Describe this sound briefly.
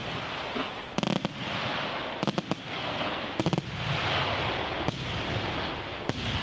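Aerial fireworks shells bursting overhead: sharp bangs.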